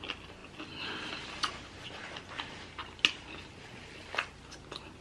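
Close-miked chewing of seafood boil with the mouth closed: soft wet mouth sounds and scattered sharp mouth clicks at irregular intervals.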